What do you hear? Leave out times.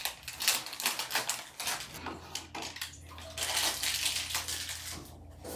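Plastic wrapper of a pregnancy test being torn open and crinkled, in irregular crackles.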